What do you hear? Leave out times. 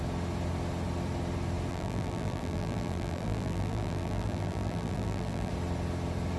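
Light aircraft's engine and propeller droning steadily in smooth cruise, heard from inside the cabin: a constant low hum with several steady tones and a hiss of air over it.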